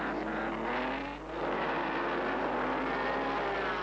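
Grand Prix racing cars passing at speed with their engines at high revs: a first pass fades about one and a half seconds in, then a second, louder one runs on and fades near the end.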